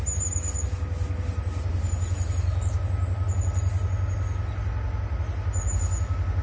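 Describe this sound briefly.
A freight locomotive approaching from a distance, heard as a steady low rumble.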